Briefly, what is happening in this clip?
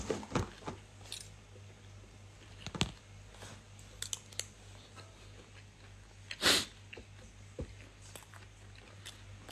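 A person chewing and crunching food close to a phone's microphone.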